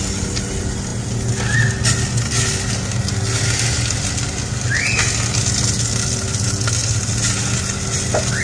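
Rotisserie chicken sizzling over a charcoal fire: a steady hiss over a low hum, with three short rising chirps. The sizzle cuts off abruptly near the end.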